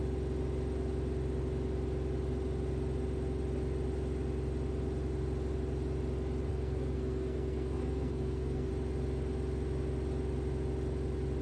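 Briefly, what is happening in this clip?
A steady, unchanging low hum with a few held tones, like a motor or machine drone.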